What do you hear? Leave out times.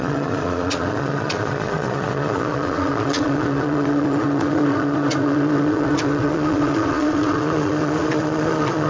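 Antonov An-2's inertia starter being energised for the radial engine start: a steady whine from the flywheel winding up, its pitch climbing slowly and evenly, with scattered sharp clicks.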